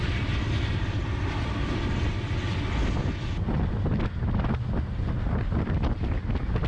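Iron ore train running, heard from atop an open steel ore wagon: a steady low rumble with wind buffeting the microphone. About three and a half seconds in it turns into a run of sharp knocks and rattles from the wagons.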